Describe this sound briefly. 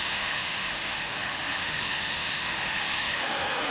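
Oxy-acetylene cutting torch running with a steady, loud hiss as it cuts the old brake spider off a semi-trailer axle down to the parent metal.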